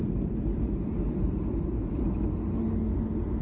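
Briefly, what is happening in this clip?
Steady low rumble of a moving vehicle.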